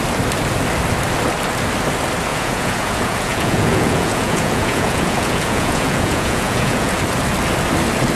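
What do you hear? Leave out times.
Steady rain with rolling thunder.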